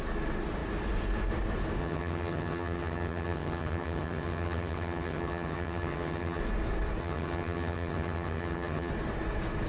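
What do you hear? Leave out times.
Scania K230UB bus heard from inside the passenger saloon while under way: a steady drone from the five-cylinder engine and drivetrain with a constant whine over a deep rumble.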